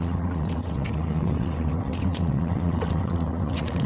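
Engine of a small outrigger fishing boat running steadily with a low, even hum, with a few faint clicks and rustles from fish being handled in a plastic sack.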